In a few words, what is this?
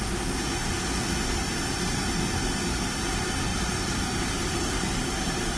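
oil burner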